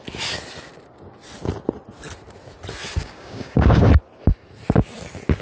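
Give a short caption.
Irregular scrapes and dull thumps of a phone being handled and brushed as it is moved about.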